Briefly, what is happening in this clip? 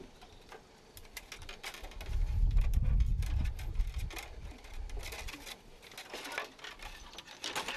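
Thin bamboo strips clicking, rattling and scraping against one another as they are woven by hand into a bamboo hat.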